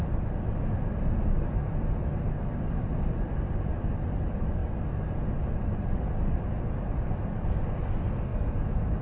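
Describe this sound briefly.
Steady cab noise of a Volvo FH truck cruising at about 65 km/h: the diesel engine runs evenly under constant tyre and road noise, heard from inside the cab.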